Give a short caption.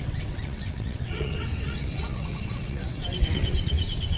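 Outdoor ambience of small birds chirping.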